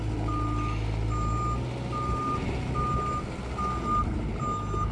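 Moffett M55.4 truck-mounted forklift's backup alarm beeping steadily at one pitch, a little more than once a second, while the machine travels in four-way mode. Under the beeps its Kubota diesel engine runs with a steady hum.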